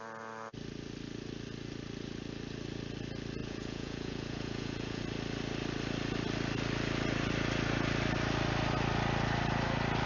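Craftsman-branded McLane gas-powered reel mower running steadily while cutting grass, getting louder as it comes closer. It cuts off abruptly just before the end.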